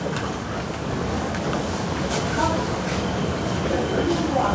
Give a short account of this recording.
waiting for a flight to Los Angeles, on a layover from Pittsburgh, after installing the Svalbard show at the Center for PostNatural History.